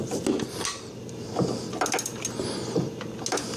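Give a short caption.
Hand ratchet clicking in irregular runs and pauses as it turns a seal installer tool, pressing a new camshaft seal into its bore. A steady low hum runs underneath.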